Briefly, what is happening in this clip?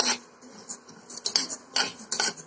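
A spoon stirring dry vermicelli as it roasts in a metal pot, scraping and clinking against the pot's sides and bottom. The clinks come at irregular intervals, about ten in all.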